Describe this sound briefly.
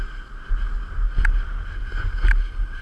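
Wind on a chest- or head-mounted GoPro HERO3 in its housing and skis or board sliding fast over packed snow, heard as a rough rumbling rush with a faint steady high whine.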